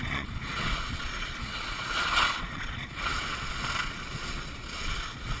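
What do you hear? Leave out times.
Skis hissing and scraping over groomed snow during a descent.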